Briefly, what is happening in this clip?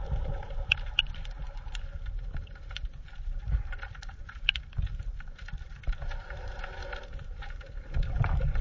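Muffled underwater sound from a camera held below the sea surface: a low rumble of moving water with scattered small clicks and a faint steady hum.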